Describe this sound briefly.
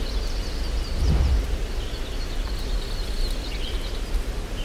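Outdoor ambience.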